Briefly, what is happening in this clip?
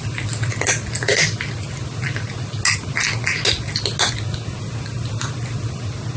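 Cat crunching dry kibble.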